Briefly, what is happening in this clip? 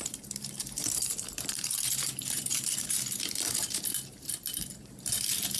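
Metal chain necklaces and bead strands jingling and clinking against each other as they are picked up and pulled out of a pile of costume jewelry by hand, in irregular bursts of small clinks.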